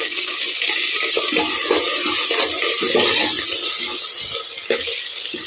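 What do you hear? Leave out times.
Onions and garlic-ginger paste frying in hot ghee in a pressure cooker pot, sizzling, while a steel ladle stirs and clinks against the pot.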